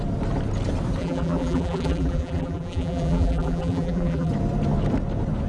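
A four-wheel drive's engine running at a steady pitch, heard from inside the cab, with a few knocks and rattles as it crawls over a rough dirt track.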